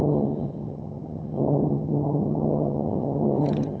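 Deep rumbling booms of an erupting volcano throwing up lava fountains. The rumble is loudest at the start, swells again just over one and a half seconds in, and eases toward the end.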